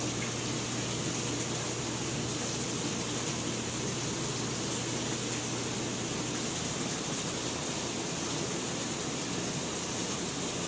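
Steady rush of circulating water with a constant low hum from the pumps of a multi-tank saltwater aquarium system.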